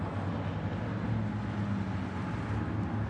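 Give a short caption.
Steady road-traffic noise, an even rush with a low engine hum underneath.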